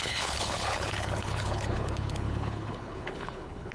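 A car tyre rolling over a plastic-wrapped packet of Oreo cookies on snow-covered ground, with many small cracks as the cookies and wrapper break under it. The car's engine runs low underneath and fades out after about three seconds, and a single sharp click comes near the end.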